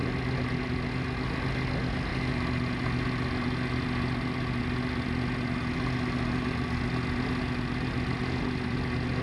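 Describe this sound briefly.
Yamaha YZF-R1 crossplane inline-four racing engine idling steadily on the starting grid.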